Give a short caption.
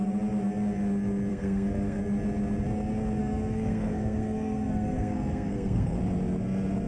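Snowmobile engine on an '02 Arctic Cat Z440 Sno Pro, a two-stroke, running loud and steady at riding speed. Its pitch dips briefly and climbs back a few times as the throttle eases and opens.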